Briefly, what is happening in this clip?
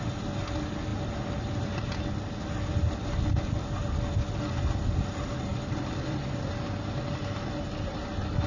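Steady mechanical hum with a faint constant tone, broken by a few short low bumps.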